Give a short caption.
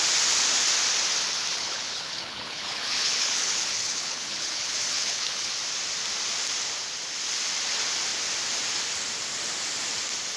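Typhoon rain and wind.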